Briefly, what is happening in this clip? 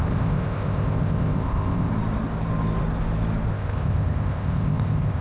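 An engine running steadily, a low even drone.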